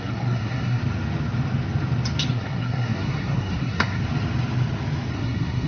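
A steady low hum, with a faint sharp click about two seconds in and another about three and a half seconds in.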